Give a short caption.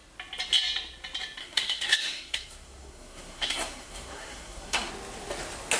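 Metal dining-chair frame being assembled by hand: irregular clinks and knocks of metal parts and fittings at the frame joints.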